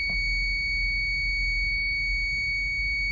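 Continuity buzzer of an NJTY GY9905T multimeter giving one steady, unbroken high-pitched beep in continuity mode, at about 70 dB.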